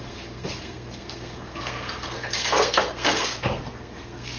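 Metal kitchen utensils clinking and clattering as tongs are fetched, with a cluster of clatter about three seconds in and a dull thump just after, over a low steady hum.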